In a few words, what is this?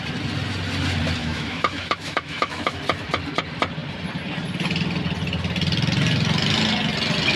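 cleaver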